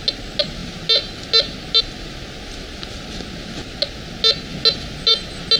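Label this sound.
metal detector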